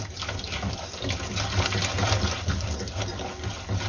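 Hand whisk with green silicone-coated wires beating egg, sugar and lemon yogurt into a runny batter in a bowl: a steady wet swishing with many quick light taps.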